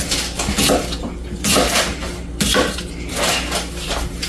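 Kitchen knife slicing red-skinned potatoes into long pieces on a plastic cutting board: separate sharp knocks of the blade on the board about once a second, the loudest nearly three seconds in.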